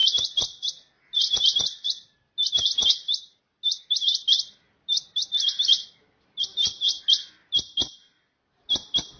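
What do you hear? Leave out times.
Rain quail calling.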